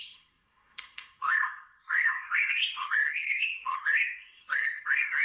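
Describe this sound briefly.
White-rumped shama (murai batu) singing in loud bursts of rapid, repeated whistled notes and trills.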